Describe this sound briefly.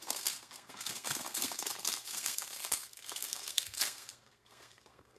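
A cardboard hanger box of trading cards being opened by hand, with tearing and crinkling as the box flap and packing give way.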